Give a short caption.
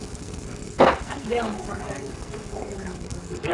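Indistinct talk and chatter of adults and a small child in a room.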